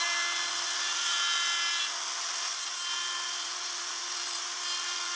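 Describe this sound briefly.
Handheld electric wood router running and cutting grooves into a wooden door panel: a steady high motor whine over the rasp of the bit in the wood.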